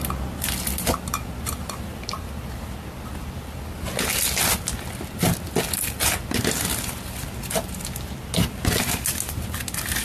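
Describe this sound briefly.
Handmade slime with crushed jelly cubes being poked, stretched out of a jar and kneaded by hand.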